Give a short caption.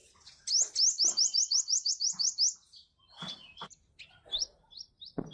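Sunbirds singing: high-pitched twittering made of rapid trills of quick sliding chirps, in repeated bouts broken by short pauses.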